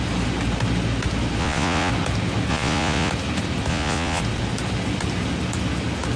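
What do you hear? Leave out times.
Car engine idling low, heard from inside the cabin.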